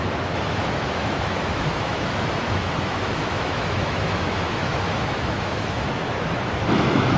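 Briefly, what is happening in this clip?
Continuous rushing noise of moving air and water.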